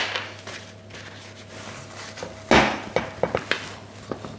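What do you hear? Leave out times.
A ceramic baking dish being handled and greased with buttered kitchen paper.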